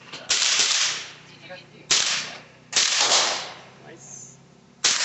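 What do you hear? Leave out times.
AR-15-style rifle firing single shots at an uneven pace, about six in all, each a sharp crack with a short echoing tail.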